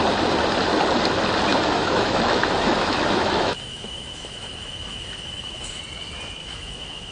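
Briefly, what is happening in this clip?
Edited run of outdoor ambience.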